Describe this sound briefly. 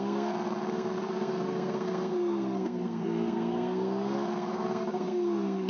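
Modified Honda Ruckus scooter engine revved over and over with its rear wheel lifted off the ground.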